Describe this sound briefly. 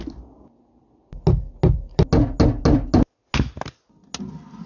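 Wood being struck and split: quick runs of hard wooden knocks and thunks.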